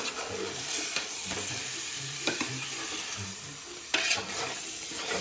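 A metal ladle stirring and scraping raw chicken with fried onions and masala in a large aluminium pot, the food sizzling. The ladle knocks against the pot about once a second.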